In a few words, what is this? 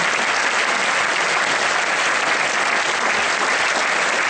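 audience applause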